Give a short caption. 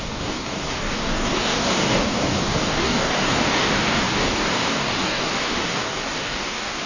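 Ocean surf: waves washing onto a beach in a steady rushing noise.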